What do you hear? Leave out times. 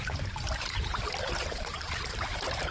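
Water sloshing and swirling around a float tube as it is kicked along with swim fins, with some wind on the microphone.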